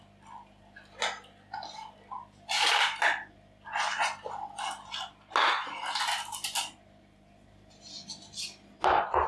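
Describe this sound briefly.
Artificial plastic plant foliage rustling and crackling as it is handled, in irregular short bursts.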